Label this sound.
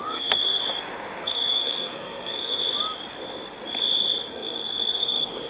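cricket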